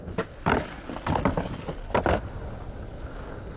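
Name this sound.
skateboard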